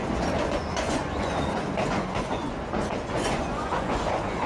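Durango and Silverton narrow-gauge passenger car rolling along the track, heard from an open-sided car: a steady rumble with frequent irregular clicks and clatter from the wheels on the rails.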